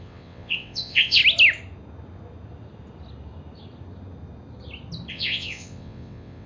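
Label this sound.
saltator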